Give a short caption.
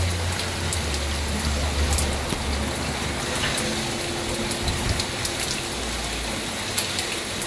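Water sprayed from a garden hose falling like rain through a wire-mesh aviary: a steady hiss with many small drops pattering on the perches and the bird, over a low rumble that comes and goes.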